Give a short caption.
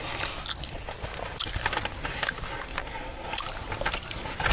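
Close-up chewing of a soft burrito, with wet mouth clicks and lip smacks and a couple of brief hummed murmurs, ending in another bite.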